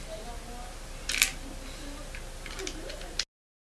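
Small metal clicks and a short scrape from the rotor nut being fitted and threaded by hand onto the main shaft of a Penn 450SSG spinning reel. One sharper click comes about one and a half seconds in and a few lighter ticks follow near the end, before the sound cuts off suddenly.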